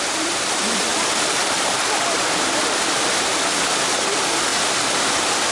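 Steady rushing water from a waterfall pouring into a pool and a stream running over the rocks below it.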